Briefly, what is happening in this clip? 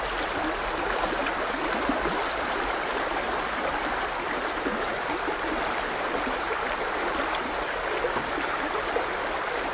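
Rocky stream rushing over riffles, a steady faint wash of water.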